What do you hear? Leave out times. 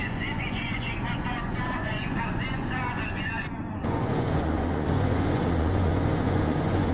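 Diesel engine of an ALn 668 railcar running, heard from the driver's cab.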